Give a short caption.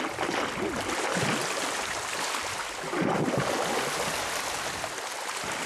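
Sea water splashing and lapping as a hooked sea trout is played and landed by hand.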